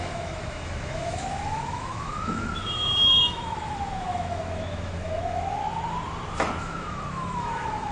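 A siren wailing slowly up and down, about one rise and fall every four seconds, over a steady low hum. A single knife knock on a plastic cutting board comes about six and a half seconds in.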